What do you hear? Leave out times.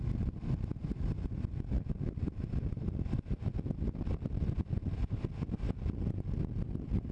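A Honda CBR250R single-cylinder sport bike cruising at steady highway speed. Heavy wind rush on the onboard microphone runs over the engine and road noise as a loud, steady low rumble.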